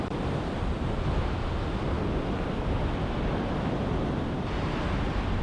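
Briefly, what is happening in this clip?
Gale-force wind buffeting the microphone over rough North Sea surf, a loud, steady noise without a break.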